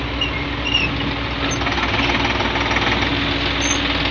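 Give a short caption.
Diesel engine of a Hyundai crawler excavator running steadily as it loads a tipper trailer.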